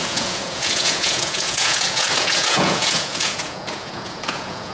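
Foil trading-card pack wrapper being torn open and crinkled, with the cards rustling in hand: a run of irregular crackling from about a second in, dying down near the end.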